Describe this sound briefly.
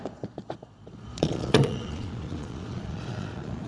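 Handling noise from a handheld phone held close to a bus: irregular knocks, clicks and rubbing over a low steady hum.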